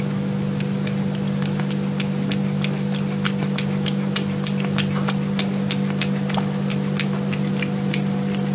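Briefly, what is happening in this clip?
A cat eating a strawberry held out to it.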